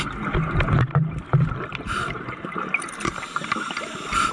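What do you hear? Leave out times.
Scuba diver breathing underwater through a regulator.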